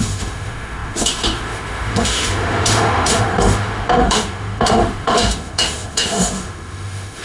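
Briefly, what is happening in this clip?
Stainless steel mixing bowl knocking and scraping in many irregular small clanks as risen bread dough is worked out of it onto the worktop.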